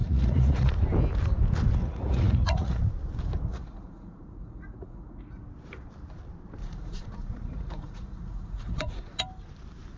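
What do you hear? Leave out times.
Wind rumbling on the camera microphone.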